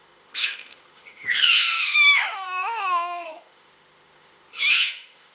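Baby squealing with delight: a short breathy squeal about half a second in, then a long high squeal that slides down in pitch, and another short squeal near the end.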